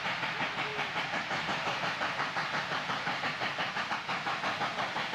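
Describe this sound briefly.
NSW 59 class 2-8-2 steam locomotive working a passenger train, its exhaust chuffing in quick, even beats.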